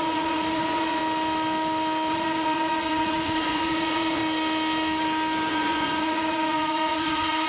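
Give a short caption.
Electric motor and propeller of a Sky Surfer RC foam plane, heard from its onboard camera.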